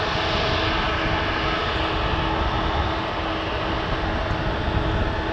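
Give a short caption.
Embraer E170 airliner's twin GE CF34-8E turbofan engines running on final approach to land: a steady jet rush with a few held whining tones.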